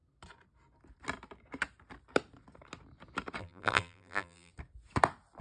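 Plastic DVD keep case and disc being handled: an irregular run of a dozen or so sharp plastic clicks and snaps, about two a second, as the disc goes back onto the case's hub and the case is shut.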